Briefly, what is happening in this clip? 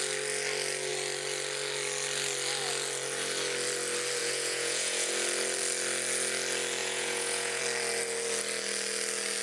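Mud-racing 2001 Dodge Dakota pickup's engine revving up hard and held at high revs, wide open, as it ploughs through a mud pit.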